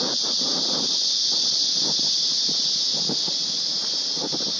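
A loud, steady, high-pitched drone of forest insects, with soft footsteps and rustling on the trail underneath.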